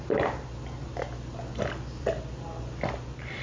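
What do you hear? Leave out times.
A person gulping a drink from a glass jar.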